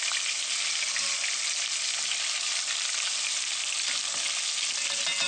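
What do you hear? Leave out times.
Coated chicken pieces deep-frying in hot oil in a pot: a loud, steady sizzle, with a slotted spoon moving among the pieces.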